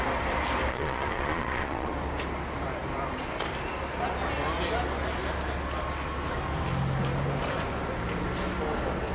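Outdoor street ambience: a steady low rumble of traffic and vehicles, indistinct voices, and a few sharp clicks and knocks.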